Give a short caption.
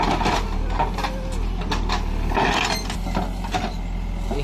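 Backhoe loader's diesel engine running steadily while the bucket digs into soil. Over the hum come bursts of knocking and clattering from the bucket and the clods it moves.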